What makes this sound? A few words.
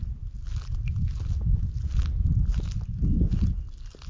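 footsteps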